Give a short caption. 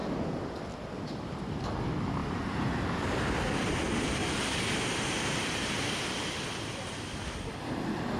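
Black Sea surf breaking and washing over a pebble beach, a steady rush of waves on a slightly stormy sea, with wind buffeting the microphone.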